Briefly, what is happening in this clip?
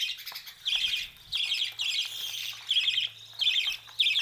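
A flock of caged budgerigars chattering and chirping.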